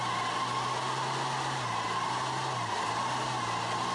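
A vehicle's engine running at a steady speed with road noise, a steady drone whose pitch dips slightly about two seconds in.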